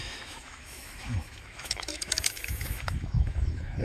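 Wind rumbling on a handheld microphone in uneven low gusts, with a few faint clicks and a brief low voice sound about a second in.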